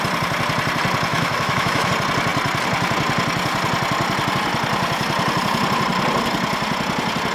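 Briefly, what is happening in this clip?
Small gasoline engine of a Woodland Mills HM130 portable bandsaw mill running fast and steadily.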